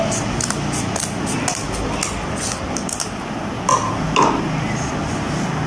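Scissors snipping through the ends of rolled newspaper tubes: a quick run of crisp snips, about three a second, for the first three seconds, followed by two louder clacks on the tabletop.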